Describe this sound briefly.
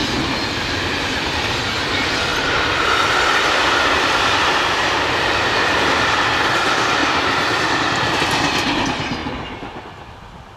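Diesel-hauled freight train passing: the locomotive's low engine drone drops in pitch as it goes by.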